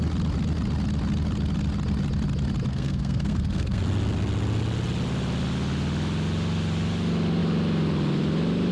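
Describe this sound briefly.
Competition pulling tractor's engine running steadily.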